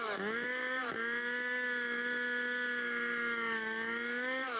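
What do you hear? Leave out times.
Stihl two-stroke chainsaw running at high revs while ripping lengthwise through a log in freehand milling.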